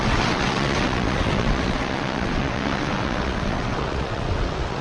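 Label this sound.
ocean waves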